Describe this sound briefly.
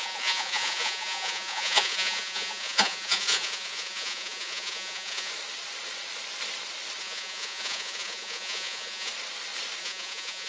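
Oil and tomato purée sizzling in an aluminium pan, stirred and scraped with a metal spoon.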